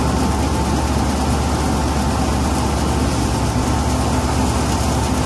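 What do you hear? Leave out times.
Tractor-driven paddy thresher running steadily, a constant machine hum with an even pitch and no change in speed.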